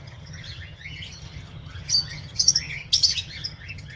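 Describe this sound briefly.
A flock of lovebirds chirping and chattering, with short high-pitched calls coming in quick, overlapping clusters and brief lulls between them.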